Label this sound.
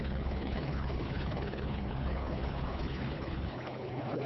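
engine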